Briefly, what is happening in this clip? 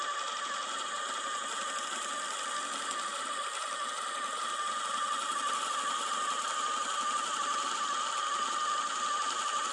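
Homemade motor-driven yarn-twisting machine running steadily, its bobbin of yarn spinning fast on metal bearings with a continuous high whine.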